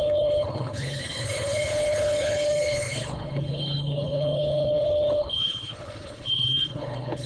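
Electric motors of a Volvo-branded RC toy excavator whining in repeated spells of one to two seconds as the boom, arm and bucket move to dig dirt. The longest spell, about one and a half seconds in, is louder and rises slightly in pitch.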